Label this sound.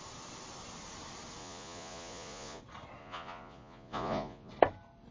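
hose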